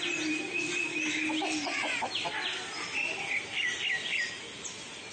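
Domestic chickens clucking, with a short burst of calls about one and a half seconds in, followed by a few quick falling chirps. A steady hum runs underneath until about one and a half seconds in.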